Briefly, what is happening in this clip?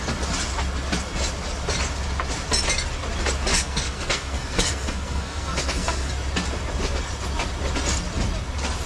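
Passenger train running on the rails: a steady low rumble with frequent clicks and clatter from the wheels.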